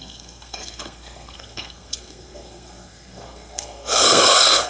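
Person eating instant noodles: soft chewing and small wet mouth clicks, then one loud slurp of about a second as a mouthful of noodles is sucked in, near the end.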